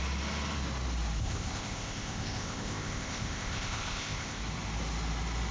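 Delivery truck's engine running and its tyres on the road, heard from inside the cab as a steady low rumble. There is one sharp click just after the start.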